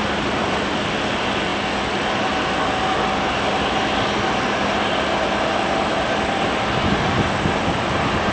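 Boeing 787-8 Dreamliner's jet engines at take-off thrust during its take-off roll, heard at a distance: a steady rushing noise with a faint whine, slowly growing louder as the airliner comes closer.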